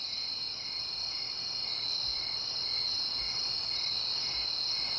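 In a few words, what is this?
ambience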